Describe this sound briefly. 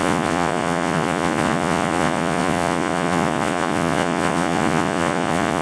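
Creek water pouring over small cascades and a low waterfall: a steady rush of falling water.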